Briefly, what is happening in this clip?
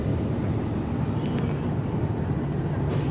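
Interior of a New Flyer XN60 natural-gas articulated bus under way: a steady engine and drivetrain drone with road noise.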